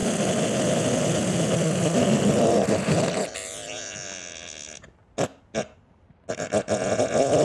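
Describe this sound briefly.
Loud, spluttering fart sounds of a bout of diarrhea.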